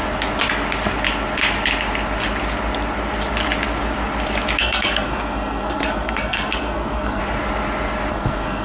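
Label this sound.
sachet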